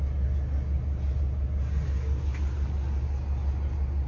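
Bus running, heard from inside the cabin: a steady low rumble.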